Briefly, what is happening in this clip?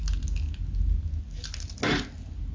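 Small plastic zip-lock bags of runny clay slime being handled and squeezed out into a glass bowl: scattered soft squishing and plastic crinkling.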